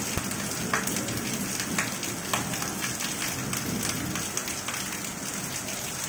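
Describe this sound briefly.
Heavy rain falling steadily, with scattered sharp drip and splash ticks.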